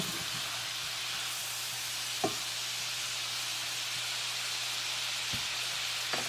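Pork pieces sizzling in a hot cast-iron skillet, a steady frying hiss, with a few short knocks of a wooden spoon against the pan as the meat is stirred.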